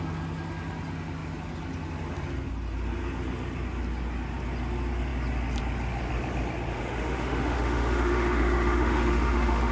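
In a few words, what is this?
car engine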